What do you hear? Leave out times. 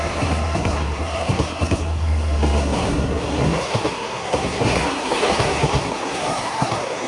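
Passenger railway coaches passing close at speed: wheels rumbling and clattering over the rails.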